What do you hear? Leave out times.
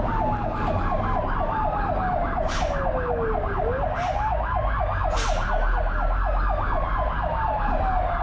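Fire truck sirens heard from inside the cab.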